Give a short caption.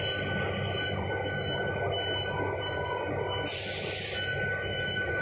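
Industrial book-binding machine running.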